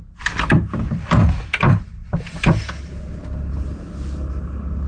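A yacht's wooden companionway hatch being slid and knocked open, with four sharp wooden knocks and scrapes in the first three seconds. Then a steady low wind rumble.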